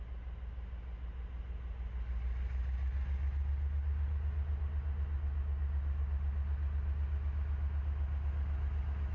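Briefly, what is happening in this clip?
Diesel-electric locomotive R110 hauling a passenger train past at low speed.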